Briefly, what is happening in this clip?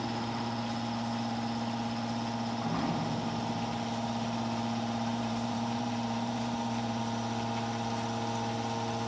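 Hydraulic power unit of a scrap metal baler running: the electric motor and hydraulic pump give a steady hum.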